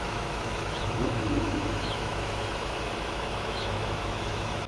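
Brabus-tuned Mercedes-AMG GT's 4.0-litre biturbo V8 idling steadily through its quad exhaust tips.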